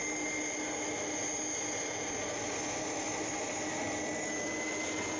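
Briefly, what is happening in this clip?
Boeing 747-400's four turbofan engines running at taxi power as the jet rolls slowly past close by.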